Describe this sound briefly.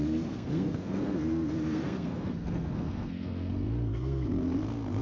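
Motocross bike engine at racing speed, its revs rising and falling over and over as the rider shifts, rolls off and gets back on the throttle, with rushing noise over it.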